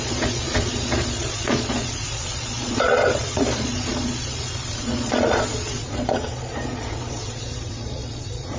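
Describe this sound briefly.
Potato cubes sizzling in hot mustard oil in a nonstick pan while a plastic slotted spatula scoops them out, knocking and scraping against the pan a handful of times.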